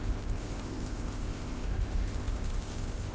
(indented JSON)
{
  "title": "Snowflakes and people walking dogs in railways bridge",
  "date": "2010-01-11 12:31:00",
  "description": "Sparkling snowflakes. Like spinners and pins. You can hear the bells from Vyšehrad, waterfowl and dogs. People walking dogs are rushing. Bridges are full of stories. Last days in Prague are very white and magic.",
  "latitude": "50.07",
  "longitude": "14.41",
  "altitude": "191",
  "timezone": "Europe/Prague"
}